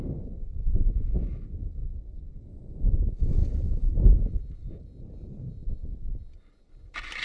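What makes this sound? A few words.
wind noise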